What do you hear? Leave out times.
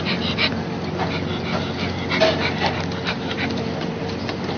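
A small dog panting in short repeated breaths, over a steady low hum.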